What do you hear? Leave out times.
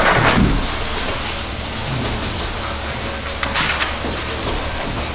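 Footsteps and a blackboard being wiped with an eraser: a few short scuffs and faint rubbing over a steady low room hum.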